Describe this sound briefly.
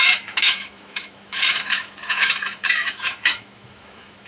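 Metal spoons and forks clinking against ceramic plates as plates of rice are set down and moved on a table.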